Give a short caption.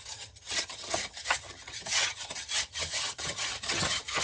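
A metal scraper blade scraping old whitewash and clay plaster off a brick stove in quick, repeated rasping strokes, with a few short pauses.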